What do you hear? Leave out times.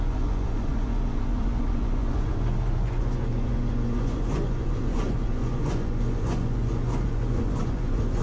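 Bizon combine harvester's diesel engine running steadily, heard from the operator's cab.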